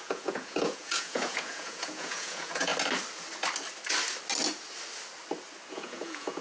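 Screwdriver working at a wall outlet: scattered small metallic clicks and scrapes as the cover plate and receptacle screws are undone, with a cluster of clicks around two and a half to four and a half seconds in.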